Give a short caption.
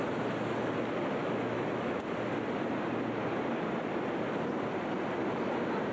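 Steady, unbroken roar of many hot air balloons being inflated at once in a huge hangar, with inflator fans and burners running together.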